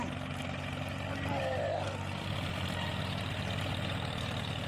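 Steady engine sound with a fast even pulse, such as a small tractor engine running, for the toy tractor driving through mud. A short higher sound comes right at the start and another about one and a half seconds in.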